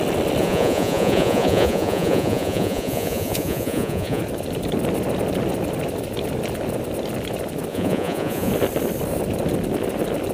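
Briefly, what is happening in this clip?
Mountain bike rolling fast down a dirt singletrack: a steady rumble of knobby tyres on dirt and gravel, with the frame and components rattling and clicking over the bumps.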